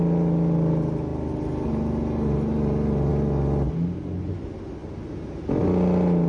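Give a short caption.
Heavy diesel semi-truck engine heard from inside the cab, pulling hard and dropping back in pitch again and again as the driver shifts the manual transmission up through the gears.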